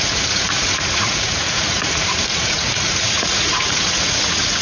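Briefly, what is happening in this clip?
Meat sizzling in a frying pan on a portable gas stove, a steady hiss.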